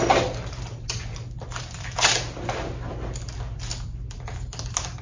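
A loaded duty belt and its gear being handled, wrapped around the waist and fastened over a Velcro-faced inner belt: two louder rasping swishes about two seconds apart, among scattered clicks and rattles of buckle and pouches.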